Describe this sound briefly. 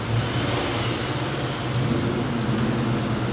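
Several cars driving slowly past one after another with their engines running at low speed.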